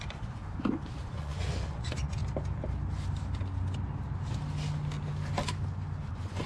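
Scattered clicks and taps of hands and a tool working a plastic sensor connector and a hose clamp on a charge pipe in an engine bay, over a steady low hum.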